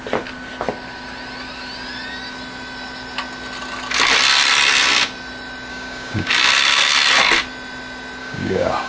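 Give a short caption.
An IDE CD-ROM drive with a broken eject gear powering up in the running computer. First come a few handling clicks.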